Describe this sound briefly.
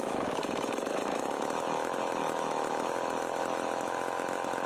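Remington Super 754 two-stroke chainsaw running steadily on choke.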